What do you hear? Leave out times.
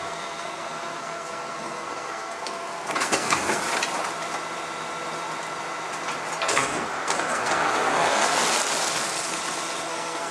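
Rear-loader garbage truck with an UrBin body running, its engine and hydraulics making a steady drone with a whine.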